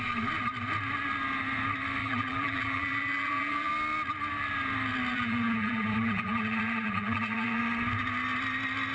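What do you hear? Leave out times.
Radical SR3 race car's engine heard onboard under hard acceleration.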